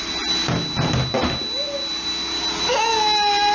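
A steady motor hum with a thin high whine, a few knocks about a second in, and near the end a toddler's long, high-pitched held vocal sound.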